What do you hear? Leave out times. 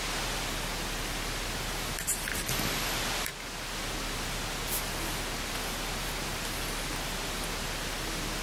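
Steady low hiss of room tone, broken by a handful of short sharp clicks and small rustles from hands handling a small LED strip module near the camera.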